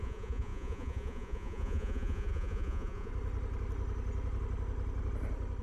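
Honda Africa Twin 1100's 1084 cc parallel-twin engine running steadily at low revs as the motorcycle idles and creeps at parking-lot speed.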